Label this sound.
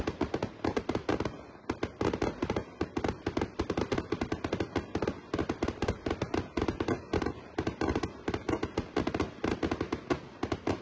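firework salute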